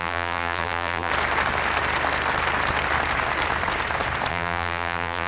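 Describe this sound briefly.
Large crowd applauding steadily with dense, even clapping, in response to the pope's declaration of the new saints.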